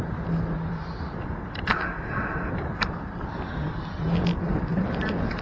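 Steady rumble of wind and road noise on a bicycle-mounted camera riding through city traffic, with a faint engine hum from cars. A few sharp clicks or rattles come about one and a half and three seconds in, and the noise grows louder near the end.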